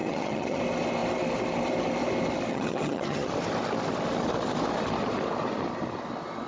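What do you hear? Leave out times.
Bryant central air conditioner's outdoor condenser unit running: a steady rush of air from its fan with a steady hum underneath. It is louder for the first part.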